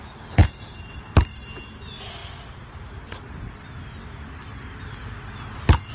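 Four sharp thumps of landings on a trampoline, in two pairs: two quick ones about a second in, then two more near the end.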